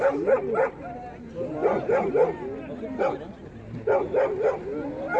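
A small dog yapping and whining in several short bouts.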